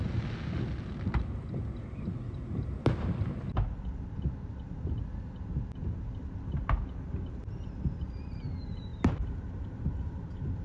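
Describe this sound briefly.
Aerial firework shells bursting.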